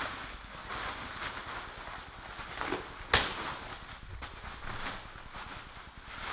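Clear plastic bag crinkling and rustling as it is pulled off a loudspeaker cabinet, in a series of swishes, with one sharp knock about three seconds in.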